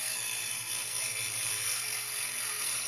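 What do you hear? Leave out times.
Small hobby table saw's motor running as it cuts styrene plastic.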